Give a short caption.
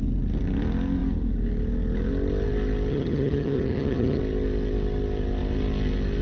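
Can-Am ATV V-twin engine revving up and down under load, its pitch rising and falling in repeated swells.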